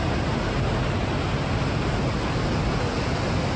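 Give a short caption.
Large waterfall plunging into a pool.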